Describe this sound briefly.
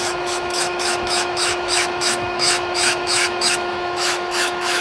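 Electric nail file (e-file) with a ceramic bit running with a steady whine while it files an acrylic-and-gel nail.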